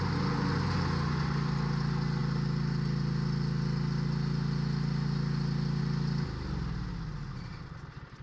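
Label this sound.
lawn tractor engine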